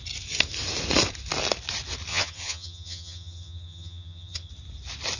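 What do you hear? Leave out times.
Dry leaf litter crackling and rustling under a hand, with irregular scrapes and crunches of soil, as termite mushrooms are dug up and pulled out of the forest floor.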